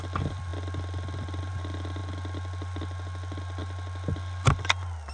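Acer Aspire laptop hard drive heard close up: a steady low hum from the spinning drive, with irregular rapid ticking of head activity and two sharper knocks near the end. The drive keeps trying to spin down and sleep at random, a fault the owner can't place between the drive, the motherboard and the EFI firmware.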